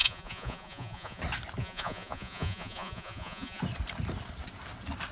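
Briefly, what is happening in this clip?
Puppies suckling from their mother dog: scattered soft, wet smacking clicks.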